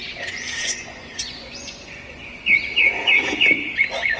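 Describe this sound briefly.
Woodland birds singing.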